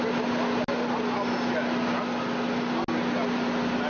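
Loud ambient sound beside a standing passenger train at its open door: a steady rushing noise with a constant low hum, faint voices of people nearby, and two brief breaks about a second in and near three seconds in.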